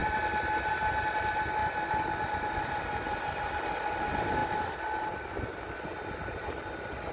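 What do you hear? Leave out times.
Electric motors of an SYL-08 V3 electric mountainboard whining under a rough rumble of the wheels rolling over the ground.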